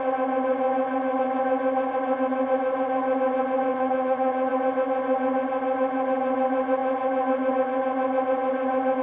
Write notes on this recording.
Sounds of a Dell 10Gbit networking switch, recorded with self made contact microphones, (Sony PCM D50, DIY contact mics)